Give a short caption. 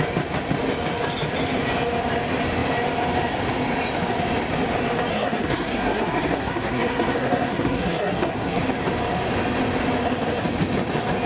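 A string of empty coal hopper cars rolling past at speed.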